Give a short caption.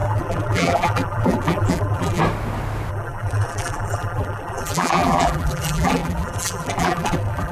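Knife cutting through a red onion: a series of crisp cuts and taps over a steady low hum.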